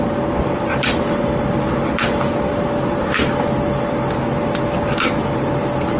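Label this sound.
paper and knife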